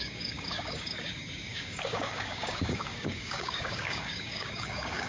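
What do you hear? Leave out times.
Night chorus of insects chirping steadily.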